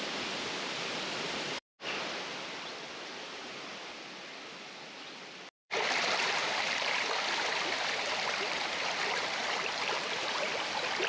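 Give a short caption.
River water running steadily, an even rushing hiss.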